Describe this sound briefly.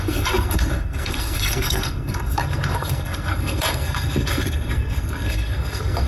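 Nylon rifle sling being handled and fitted to an airsoft rifle's stock.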